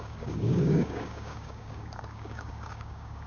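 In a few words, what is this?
animal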